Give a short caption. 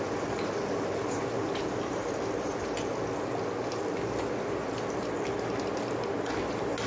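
Rice-flour papads deep-frying in hot oil, a steady bubbling sizzle. A wire-mesh skimmer clinks against the aluminium pan a few times.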